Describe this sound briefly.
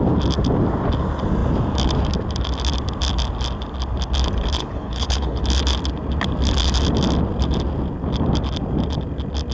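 A bicycle rolling over a block-paved cycle path: a steady rumble from the tyres with frequent rattling clicks from the bike, heard from a camera mounted on it.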